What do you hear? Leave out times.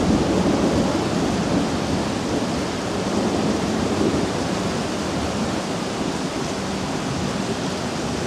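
Heavy rain pouring steadily in a thunderstorm, a constant hiss.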